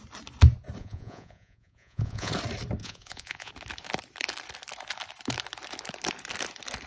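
Foil Ikoria booster pack wrappers crinkling and crackling as a handful of packs is handled and shuffled, after a single thump about half a second in and a short pause.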